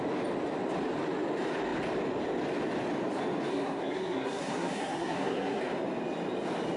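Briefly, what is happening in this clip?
New York City subway train coming into the station and running along the platform.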